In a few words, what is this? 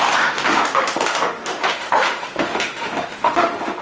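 plastic bottle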